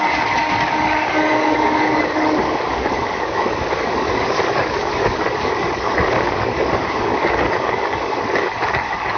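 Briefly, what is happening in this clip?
Moving train running along the track, heard from an open doorway: wheels clattering over rail joints and points amid steady rushing air.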